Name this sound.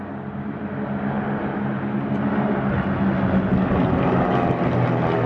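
propeller plane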